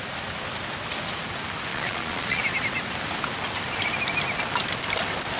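Young ducks peeping in two quick runs of short, high notes, about halfway through and again near the end, over a steady background hiss.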